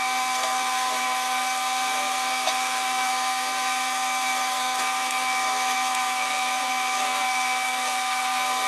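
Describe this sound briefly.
Steady background hum made of several even, high tones. Over it are a few brief rustles and clicks of coat lining fabric being handled and folded.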